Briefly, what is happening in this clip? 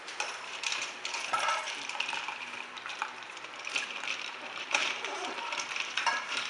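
A bowl with a wire whisk in it being set down into a stainless steel bowl of ice water.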